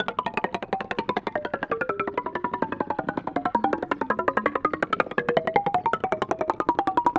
hoscheid, sound object, marimba allouette
Recording of the sound object Marimba Allouette, part of the Hoscheid "Klangwanderweg" - "sentier sonore" - a wooden marimba instrument in a circle form.
Hoscheid, Klangobjekt, Marimba Allouette
Aufgenommen auf dem Klangobjekt Marimba Allouette, Bestandteil des Klangwanderwegs von Hoscheid. Ein hölzernes Marimba-Instrument in Kreisform.
Mehr Informationen über den Klangwanderweg von Hoscheid finden Sie unter:
Hoscheid, objet acoustique, Marima Alouette
Enregistrement de Marimba Alouette, élément du Sentier Sonore de Hoscheid, un instrument marimba en bois de forme circulaire.
Informations supplémentaires sur le Sentier Sonore de Hoscheid disponibles ici :
more informations about the Hoscheid Klangwanderweg can be found here:
Projekt - Klangraum Our - topographic field recordings, sound art objects and social ambiences
Hoscheid, Luxembourg, 2 June, 16:15